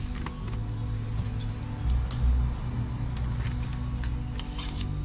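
Scattered light clicks and taps from a laptop being handled and turned over on a workbench, over a steady low hum.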